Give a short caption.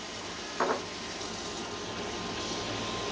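Vegetables, egg and noodles frying in a granite-coated frying pan, sizzling steadily, with a spatula stirring and tapping against the pan now and then.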